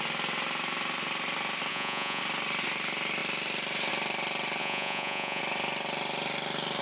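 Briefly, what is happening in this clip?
Vintage Briggs & Stratton single-cylinder engine running steadily with a rapid, even firing rhythm.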